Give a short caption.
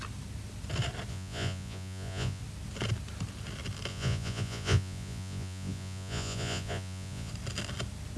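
A Japanese bent carving knife (magari-kiridashi) paring wood in short, irregular slicing scrapes, some sharper than others, over a low steady hum.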